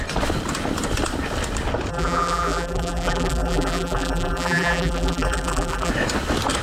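Mountain bike riding down a rocky dirt trail: irregular clicks and knocks of the tyres and frame rattling over rocks, over a steady low rumble of wind on the helmet-mounted camera, with a couple of brief squeaks.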